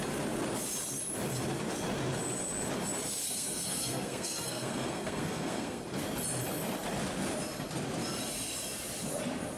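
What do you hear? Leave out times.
TTC T-1 subway train rolling past on surface track over a steady rumble. Its steel wheels squeal in high tones again and again, with clicking as the wheels cross rail joints.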